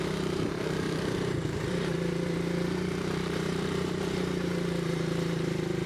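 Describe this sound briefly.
2015 Coolster 125cc ATV's small single-cylinder engine running while the quad is ridden.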